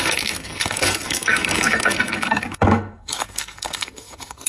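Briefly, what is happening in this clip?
Snack packaging being opened and handled by hand: plastic and foil wrappers crinkling and tearing, with many sharp taps and clicks, in a run of short bursts separated by brief pauses.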